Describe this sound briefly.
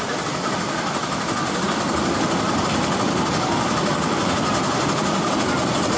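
A 7¼-inch gauge miniature steam locomotive hauling a passenger train, its exhaust chuffing quickly over the rumble of wheels on rail, growing steadily louder as it approaches.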